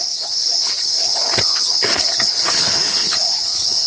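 Steady high-pitched insect chorus of crickets or cicadas, its upper band pulsing a few times a second. Around the middle come several sharp crackles of footsteps through leaf litter and undergrowth.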